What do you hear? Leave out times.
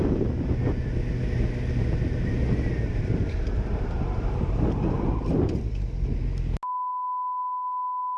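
Motorcycle engine running in traffic.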